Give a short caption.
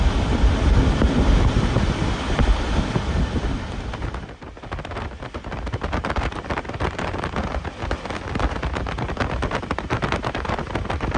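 Running noise of an ex-ÖBB T2S sleeping car at speed.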